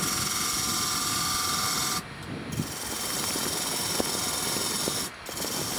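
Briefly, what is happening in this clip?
Gouge cutting into the face of a laminated wood platter spinning on a lathe.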